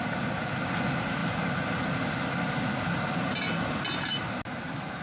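Stainless-steel pot boiling on high heat, a steady rushing bubbling noise. About three seconds in, the metal lid goes down onto the pot with a few light clinks.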